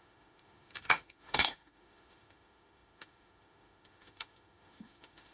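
Metal clinks and rattles of tools and wire being handled on a workbench. A sharp clink comes first, then a rattling pair just after half a second in, and the loudest rattle about one and a half seconds in, followed by a few faint ticks.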